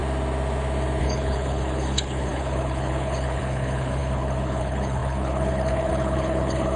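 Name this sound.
backhoe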